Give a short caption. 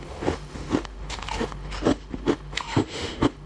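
Coloured crushed ice being bitten and chewed close to the microphone: dense, continuous crunching and cracking of ice between the teeth.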